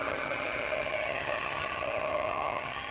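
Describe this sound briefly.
Electric-driven hydraulic pump of a Kabolite K350 RC excavator whining steadily, its pitch shifting up and down as the boom and bucket move.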